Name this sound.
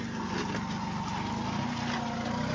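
tractor engine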